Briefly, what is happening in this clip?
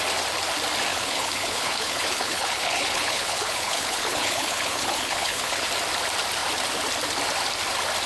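Steady, unbroken rush of river water flowing.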